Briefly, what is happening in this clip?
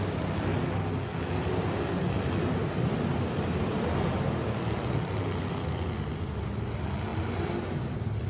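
Several demolition derby cars' engines running at high throttle, the pitch climbing and falling as they rev.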